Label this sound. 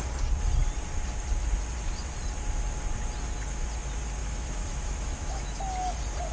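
bird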